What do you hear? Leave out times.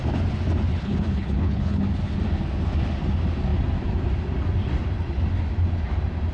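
Loaded coal hopper cars of a freight train rolling past: a steady low rumble with wheels clicking over rail joints.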